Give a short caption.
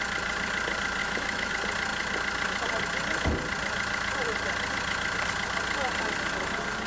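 Steady engine running at idle, starting and cutting off abruptly, with faint voices under it.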